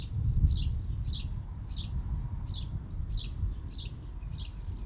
Chapel Fields, Helperthorpe, Malton, UK - approaching thunderstorm ...
approaching thunderstorm ... mics through pre-amp in a SASS ... traffic noise etc ... bird calls ... collared dove ... house sparrow ... tree sparrow ... wood pigeon ... house martin ... starling ...